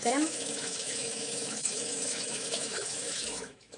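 Water running steadily from a bathroom sink tap into the basin, shut off abruptly near the end.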